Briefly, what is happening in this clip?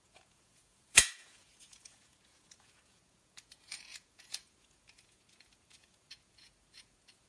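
Brass and cast-iron parts of a restored gasoline blowtorch clicking and tapping against each other as they are fitted together by hand.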